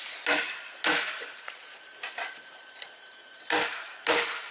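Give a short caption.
A hand tool striking wood again and again. A few light knocks come first.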